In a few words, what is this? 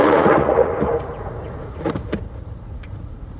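gunshot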